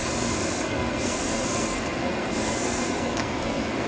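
E-cig atomizer being drawn on while it fires, the clear VG dripped onto it bubbling and sizzling as it heats in the coil, in repeated surges about a second long. This is the 'tail piping' clean, heating VG through the atomizer to flush out old residue.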